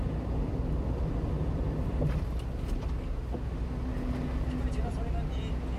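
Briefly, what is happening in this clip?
Steady drone of a truck's engine and tyres on a wet highway, heard from inside the cab.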